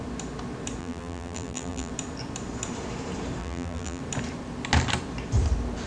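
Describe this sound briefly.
Scattered computer keyboard keystrokes and mouse clicks as values are typed into a field, over a steady low hum.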